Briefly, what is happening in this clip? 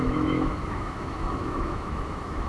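Steady wind and road noise while riding a road bicycle through town traffic.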